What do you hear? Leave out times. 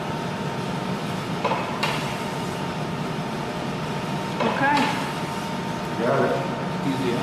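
Hand-cranked flywheel meat slicer cutting cured ham.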